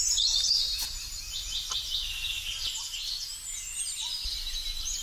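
Several birds chirping and calling in quick, high-pitched phrases over a steady low rumble, which grows louder about four seconds in.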